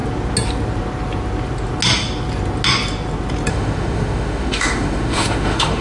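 Steel knife and fork clinking and scraping against a ceramic plate while a roast chicken drumstick is cut off, with sharp clinks about one and a half and two and a half seconds in and lighter ticks near the end.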